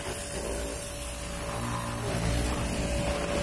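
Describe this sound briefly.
Pressure washer running with a steady hum, its water jet hissing on the car's body panels and wheels.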